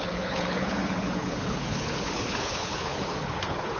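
Road traffic noise: a car's engine running under a steady rushing hiss.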